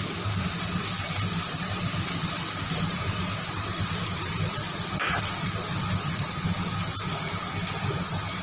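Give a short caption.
Fried rice sizzling in a hot pan as beaten egg is poured over it: a steady frying hiss with scattered small crackles.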